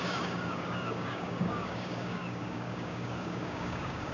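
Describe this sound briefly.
Sea surf and wind, with a small motorboat's engine running low and steady underneath, and faint high chirps scattered through it.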